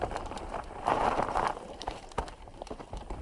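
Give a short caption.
Mountain bike rattling and clattering over rough rocky trail, with many sharp irregular knocks over a steady low rumble.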